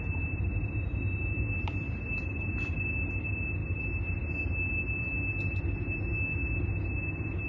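A steady high-pitched squeal held at one pitch over a low rumble, typical of rail car wheels squealing in a train yard.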